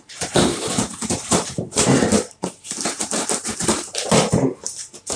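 A knife blade cutting and scraping through packing tape on a cardboard box, in a run of irregular short scratching, crackling strokes.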